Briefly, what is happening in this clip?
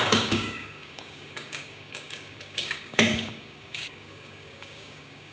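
Raw eggs being cracked on the rim of a plastic blender jug and emptied into the milk inside: a few sharp knocks and shell cracks, with wet drips and splats and light clatter in between.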